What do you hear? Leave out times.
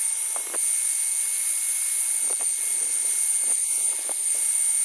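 Handheld hot-air blower running steadily: a constant rush of air with a high, steady motor whine, warming the glued edge of a laptop base to soften the adhesive. Light scattered clicks and taps sound over it.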